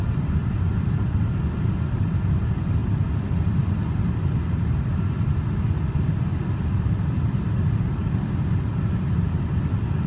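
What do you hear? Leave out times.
Steady low cabin rumble of a Boeing 787-8 Dreamliner climbing after takeoff.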